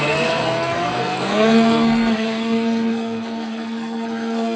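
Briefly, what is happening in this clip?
Chainsaw engine running at high revs as it cuts into a log, with a pitch that holds mostly steady.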